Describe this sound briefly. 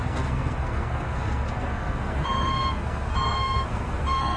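Heavy rotator tow truck's diesel engine running steadily under a boom lift.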